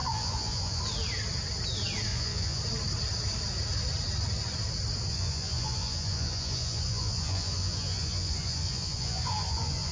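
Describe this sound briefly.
A steady, high-pitched insect chorus, with a few short chirps and falling whistles from birds scattered through it, over a low steady hum.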